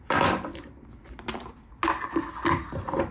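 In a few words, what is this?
plastic handling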